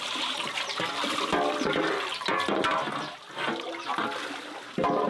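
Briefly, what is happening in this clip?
Water running steadily into a large cooking pot as it is filled.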